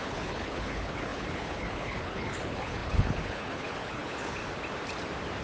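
Steady outdoor wind noise, with a brief low gust buffeting the microphone about two and a half seconds in. Faint, short bird chirps repeat at an even pace, about three a second, through the middle.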